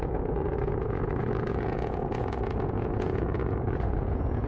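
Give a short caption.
Atlas V 401 rocket's RD-180 first-stage engine heard from a few miles away: a steady, deep rumbling roar broken by irregular bursts of crackling.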